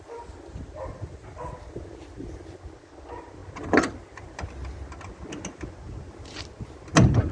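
Two sharp clunks, about three seconds apart, the second heavier, with small clicks and rattles between them as the Astus 16.1 trimaran's telescopic float arm is handled and worked. Wind rumbles on the microphone underneath.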